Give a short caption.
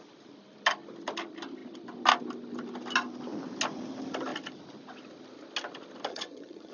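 Ratchet straps being released on a flatbed trailer: scattered metallic clicks and clanks from the ratchet buckles and hooks.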